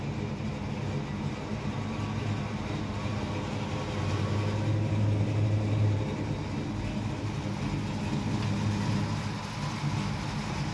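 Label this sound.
car engine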